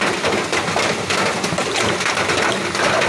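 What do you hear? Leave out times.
Irregular crackling and clicking handling noise, with a few short bird calls in the background.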